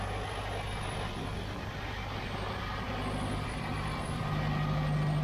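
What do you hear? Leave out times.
Deutz-Fahr tractor's diesel engine running steadily under load while it pulls a working Grimme SE 75-55 single-row potato harvester, with a steady low hum.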